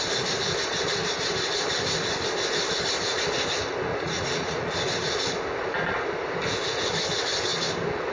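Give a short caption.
Dry rasping, scraping noise in three spells, over a steady hum.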